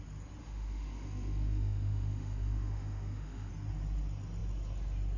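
A motor vehicle's engine rumbling low and steady, getting louder about half a second in.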